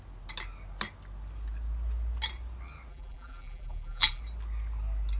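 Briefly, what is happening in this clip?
Chopsticks and a spoon clinking and tapping against bowls as rice is stirred, with about a dozen sharp clinks.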